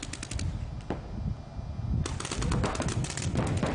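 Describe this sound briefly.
Paintball markers firing fast strings of shots, a dense crackle of pops.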